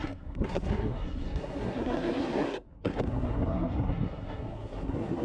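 Wind buffeting the microphone and a snowboard's edges scraping over snow while riding at speed; the noise drops out briefly about three seconds in, then comes back.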